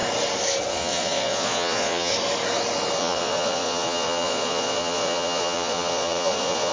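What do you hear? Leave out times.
Vacuum cleaner running steadily with a nozzle held over an opened copier drum unit, a loud hiss over a steady hum.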